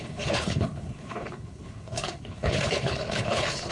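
Rustling and knocking of a package being handled as items are dug out of it: two clusters of short, sharp handling noises, the second and louder one starting near the middle.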